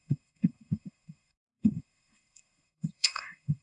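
Soft, irregular taps and clicks of a stylus on a tablet as words are handwritten, with a short breath-like hiss about three seconds in.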